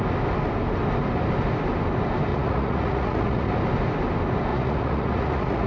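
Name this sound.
car interior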